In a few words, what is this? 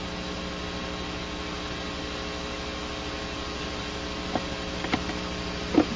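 electrical hum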